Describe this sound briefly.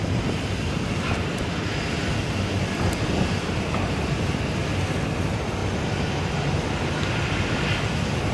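Steady low drone of ship machinery, a deep hum under an even hiss with no break.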